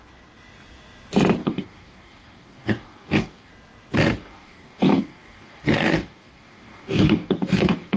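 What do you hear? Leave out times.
Small DC motors on the legs of motorized wooden toys buzz in a series of short, irregularly spaced bursts, shaking the toys so they shuffle along.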